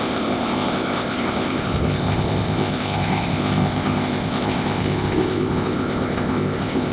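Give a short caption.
Ferguson TO-30 tractor's Continental gasoline engine running steadily as the tractor is driven.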